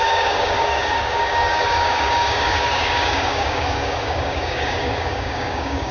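Airbus A320's jet engines running on the runway: a steady high whine over a low rumble, the whine fading a little after about three seconds.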